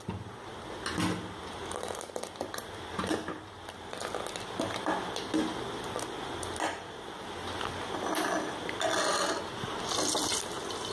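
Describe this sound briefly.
Metal ladle stirring thick broken-wheat milk payasam in a metal pot.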